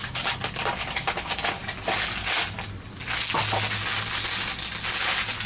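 A Funko Mystery Minis blind box being opened by hand: a run of small cardboard clicks and tears, then about two and a half seconds in, a denser stretch of crinkling as the wrapper inside is pulled open.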